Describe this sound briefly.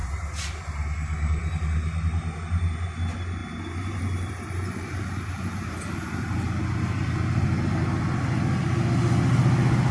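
Metra commuter train of bilevel cars at a station.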